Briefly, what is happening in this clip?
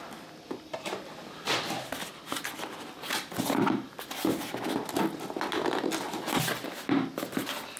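Cardboard microphone packaging being handled: a white inner box slid out of its printed sleeve and turned over, with irregular papery rustles, scrapes and a few sharper taps of card against card.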